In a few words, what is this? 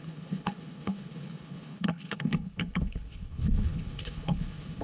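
kayak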